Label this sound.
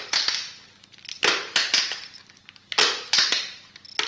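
duct tape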